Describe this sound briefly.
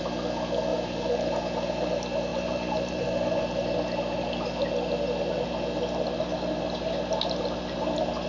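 Aquarium filter running: steady pouring, trickling water over a low, even hum.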